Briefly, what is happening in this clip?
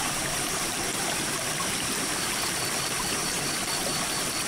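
Mountain creek rushing steadily over rocks.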